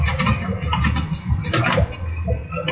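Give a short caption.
Typing on a computer keyboard: irregular runs of quick key clicks.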